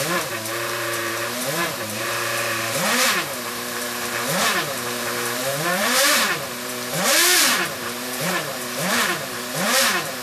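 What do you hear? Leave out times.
Lotus Renault R31 Formula One car's Renault V8, stationary, being blipped on the throttle over a steady idle.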